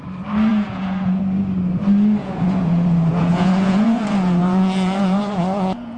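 Peugeot 206 rally car's engine driven hard on a gravel stage, its pitch rising and dipping with gear changes as it approaches and passes close. The sound cuts off abruptly near the end.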